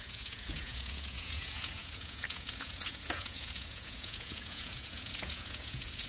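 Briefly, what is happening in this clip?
A burning pile of dry leaves crackling and hissing steadily, with a dense scatter of small sharp pops.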